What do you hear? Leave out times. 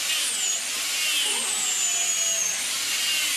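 Electric angle grinder with a sanding disc grinding and sanding a curved wooden stair volute.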